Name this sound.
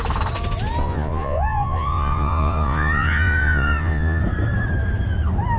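roller coaster riders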